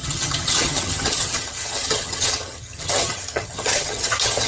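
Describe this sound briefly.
Puppies moving about on newspaper spread over the floor: scattered rustling and crinkling of paper and small knocks, over a low steady hum.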